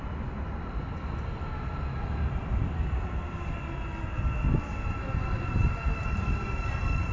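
Istanbul metro train running through the bridge station: a low rumble with a steady high electric whine that comes in about one and a half seconds in.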